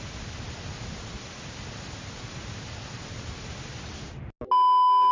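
Analogue TV static hiss, which cuts out just before four and a half seconds in and gives way to a loud, steady test-pattern beep, the tone that goes with colour bars.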